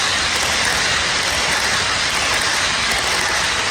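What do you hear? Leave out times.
HO scale model trains rolling past on the track: a steady hiss of small metal wheels on rails, with a faint low hum in the first part.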